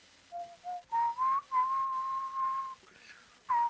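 A person whistling a tune close to the microphone: a few short low notes, then rising notes and a long held note about one and a half seconds in, then a short falling note near the end.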